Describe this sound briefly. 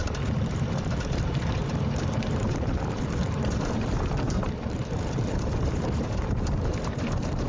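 Trek 920 gravel bike riding over a dirt trail, heard through a handlebar-mounted camera: a steady rumble of tyres on dirt, shot through with constant rattling and knocks.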